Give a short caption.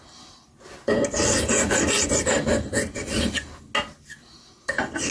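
Hand file rasping back and forth across the edge of a Holley carburetor throttle plate clamped in a bench vise, rounding the square edge into a rolled, wing-like profile.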